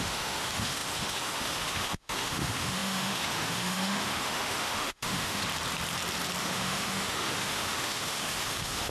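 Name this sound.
rain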